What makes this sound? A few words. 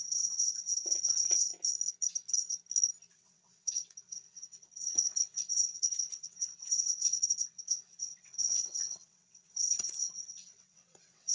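cat toy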